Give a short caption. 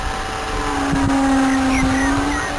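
Wind rumbling on the microphone under a thin, steady whine.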